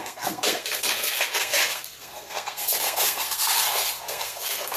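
Plastic packaging crinkling and rustling in irregular crackles as hands unwrap small model parts.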